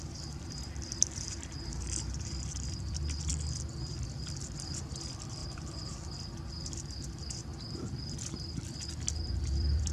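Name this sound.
insect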